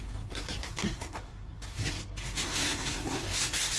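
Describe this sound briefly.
Polystyrene foam packaging being handled while unboxing an RC boat: rubbing, rustling and clicks as foam inserts and parts are lifted out of the foam box.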